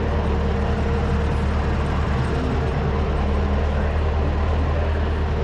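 Tractor engine running steadily under way, a constant low drone with a hum.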